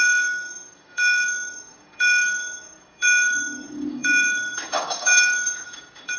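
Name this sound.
crossing bell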